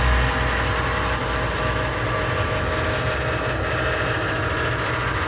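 A steady low hum with faint background noise, and no distinct event standing out.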